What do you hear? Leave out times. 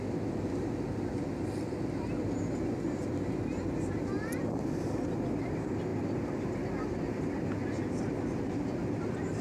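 Steady turbofan engine and airflow noise inside the cabin of an IndiGo Airbus A320, heard from a window seat beside the wing, with one brief knock late on.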